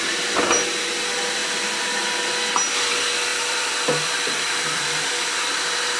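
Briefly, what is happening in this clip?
A motor-driven fan running steadily, giving an even whoosh with high whining tones.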